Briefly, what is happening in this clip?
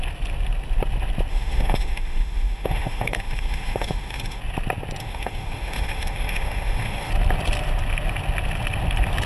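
Mountain bike rolling downhill on a loose gravel road: a steady rumble of tyres on gravel.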